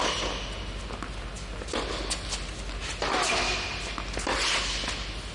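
Tennis rally on an indoor hard court: a tennis ball struck back and forth by rackets, with four sharp hits about one to one and a half seconds apart and fainter ball bounces and footfalls in between.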